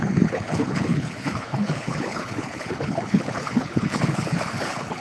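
Wind buffeting the microphone in irregular gusts over choppy water splashing and lapping, with no engine or voices.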